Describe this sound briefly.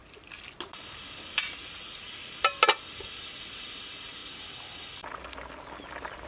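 Steel pot of bamboo shoots heating over a wood fire.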